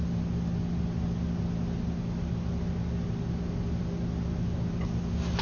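Steady electrical hum from the bench high-voltage power supply feeding the meter, with a light click near the end.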